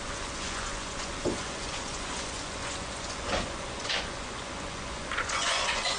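Cooked Chinese noodles put with chopsticks into a bowl of water in a stainless steel sink: a few single knocks and clinks, then a loud run of splashing and clattering a little before the end, over a steady hiss.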